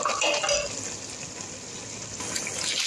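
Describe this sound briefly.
A flat spatula scraping and knocking against the sides and bottom of an aluminium pot while stirring frying onions, tomatoes and spices.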